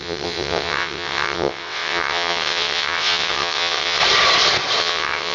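Boeing 757 airliner landing: a steady jet rush as it touches down. The noise swells louder about two seconds in as the jet rolls out on the runway, typical of reverse thrust.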